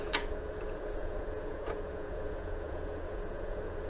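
Small screwdriver driving the tiny retaining screw of an M.2 SSD into the motherboard mount: a couple of faint clicks, one just after the start and another near the two-second mark, over a low steady hum.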